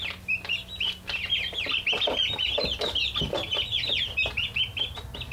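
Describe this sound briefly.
Young chickens peeping in a brooder.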